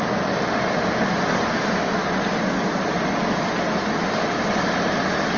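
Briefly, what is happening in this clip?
Heavy diesel road-paving machinery running steadily at work, chiefly a Vögele asphalt paver with road rollers nearby: one even, continuous engine noise with no breaks or sudden knocks.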